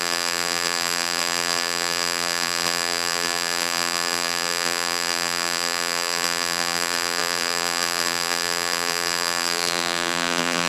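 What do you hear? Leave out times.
Wet/dry shop vacuum that draws through the robot arm's suction hose.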